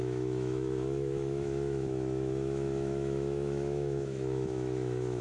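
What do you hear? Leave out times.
Small four-stroke peewee dirt bike engine running under throttle at a fairly steady pitch.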